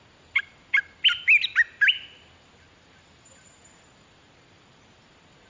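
Olive-winged bulbul singing a quick phrase of about six loud, clear gliding notes, beginning about half a second in, followed by a few fainter softer notes until about four seconds in. A thin, steady high-pitched hum runs behind.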